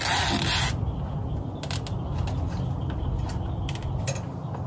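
Plastic zip tie being pulled tight through its ratchet: a loud, hissing rasp in the first second, then a few light clicks as it is worked around the battery's handle slot.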